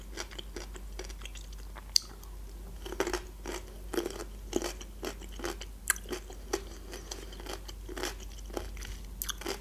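Close-miked chewing of a crunchy pickled cucumber: irregular crunches and mouth clicks, with one sharp crunch about two seconds in.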